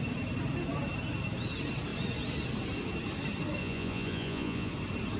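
Steady outdoor background noise: a continuous low rumble under a high, even buzzing drone, with a few faint chirps.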